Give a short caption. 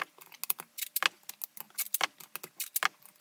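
Thin mylar film crinkling as it is pulled taut by hand, in two brief crackly stretches. Around them is a quick run of light clicks and taps as flat rubber-magnet strips and the panel are set down on the film.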